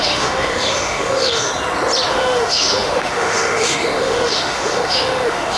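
Small birds chirping in the trees with many short, high calls, and underneath them a soft, low call repeated steadily about two to three times a second.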